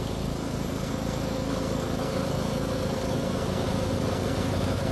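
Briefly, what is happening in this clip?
John Deere riding lawn tractor running steadily while mowing.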